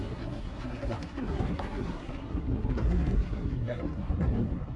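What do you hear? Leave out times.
Wind buffeting the microphone and choppy water slapping against an aluminium jon boat's hull as it moves slowly across a reservoir.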